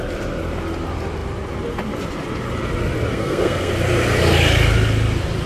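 A motor vehicle driving past, its engine rumble and tyre noise swelling to a peak about four and a half seconds in and then easing off.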